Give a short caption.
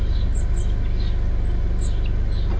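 Steady low rumble of an idling car engine.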